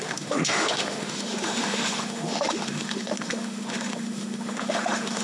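Shallow water lapping and trickling against a rocky shoreline, with scattered small clicks and scrapes and one sharper knock a little under half a second in.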